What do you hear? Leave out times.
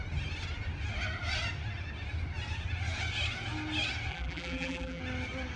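A steady high-pitched buzzing whine from a small motor, swelling a few times, with wind rumbling on the microphone.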